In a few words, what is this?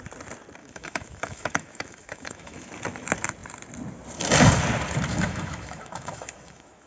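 falling tree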